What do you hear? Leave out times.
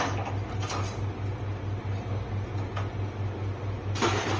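A steady low hum of commercial kitchen machinery runs throughout. Over it, metal pans, dishes and plastic dish racks clatter in scattered spells at a dishwashing station.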